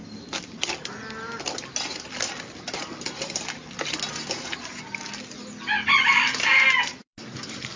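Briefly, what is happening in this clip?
Scattered clinks and knocks of cooking pots and utensils.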